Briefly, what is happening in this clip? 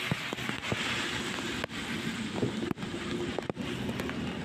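Wind buffeting and rain striking the microphone of a camera moving along a wet road, with many small crackling clicks over a steady low rumble.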